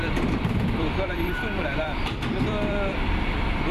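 A man speaking Mandarin over a steady low engine rumble from a vehicle running nearby.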